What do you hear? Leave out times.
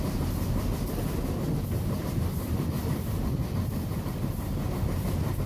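Durango & Silverton K-28 narrow-gauge steam locomotive No. 473 under way, its exhaust chuffing steadily from the stack over the rumble and clatter of its running gear and wheels on the rail, heard from the cab.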